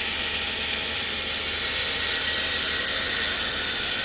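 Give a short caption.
Emotator EV-780 antenna rotator, converted to a DC motor with new gearing, turning under power: a steady, even whir of the motor and gear train.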